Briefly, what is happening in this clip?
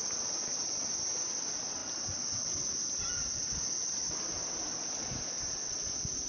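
Steady, high-pitched insect chorus.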